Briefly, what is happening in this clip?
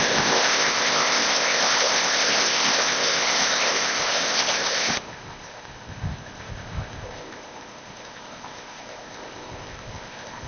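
Bigăr waterfall and its creek, running thin after a long drought, with water splashing and rushing in a steady hiss.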